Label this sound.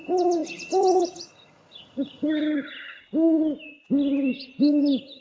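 owl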